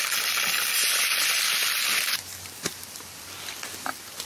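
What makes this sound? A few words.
frying food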